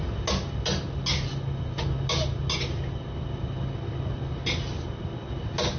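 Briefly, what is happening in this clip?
Metal spatula knocking and scraping against a steel wok while stirring mushrooms, in irregular clinks.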